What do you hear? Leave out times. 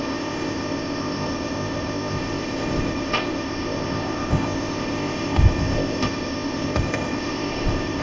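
Steady low electrical mains hum.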